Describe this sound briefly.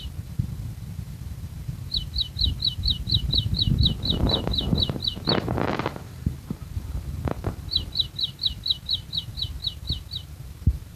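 A small songbird singing.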